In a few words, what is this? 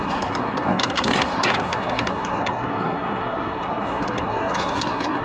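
ambient noise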